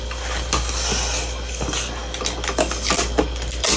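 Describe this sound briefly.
Hands handling cardstock on a tabletop: faint rustles and light taps.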